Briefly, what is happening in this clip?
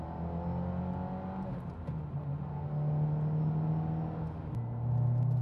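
2024 Subaru WRX's turbocharged 2.4-litre flat-four, heard from inside the cabin through a Cobb titanium catback exhaust, accelerating through the gears.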